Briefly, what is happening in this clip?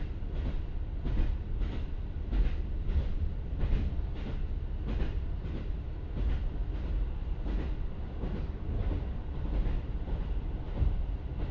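Cabin sound of a JR Hokkaido KiHa 150 diesel railcar running, with its Komatsu 450 PS turbo diesel engine droning beneath the floor and wheels clicking over rail joints.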